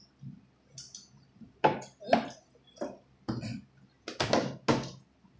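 A drinking cup and dishes being handled at the table: a quick series of sharp clinks and knocks in the second half, after a quiet start.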